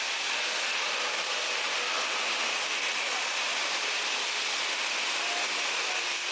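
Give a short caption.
Oxy-fuel cutting torch on a CNC flame cutting machine hissing steadily as it cuts through mild steel plate: a constant rushing hiss with a slightly shrill edge.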